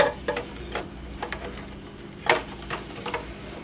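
Scattered light clicks and knocks of hard plastic parts being handled as the supply tube is worked into the body of a Polaris 380 pool cleaner, with the loudest knock about two and a half seconds in.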